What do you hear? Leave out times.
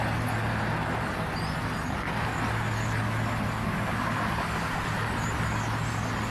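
Steady road traffic noise from passing cars, with the faint chattering of a flock of European starlings over it.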